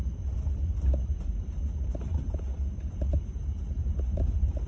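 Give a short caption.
Train heard from inside the driver's cab: a steady low rumble of running along the track, with irregular sharp clicks as the wheels pass over rail joints and pointwork. A faint steady high whine sits underneath.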